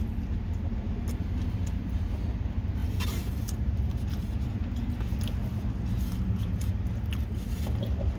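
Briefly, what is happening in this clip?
Scattered scrapes and clicks of a styrofoam takeout clamshell being handled while food is eaten from it, over a steady low rumble in a car's cabin.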